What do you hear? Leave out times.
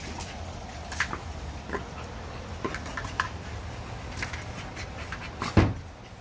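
A dog panting as it noses a rubber ball around.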